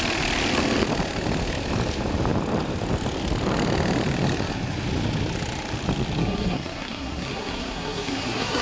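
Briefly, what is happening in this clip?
Several go-kart engines racing round the track, their pitch rising and falling as they accelerate and lift off for the corners, the sound swelling and fading as the karts pass.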